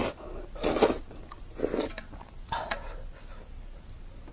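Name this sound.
noodle slurping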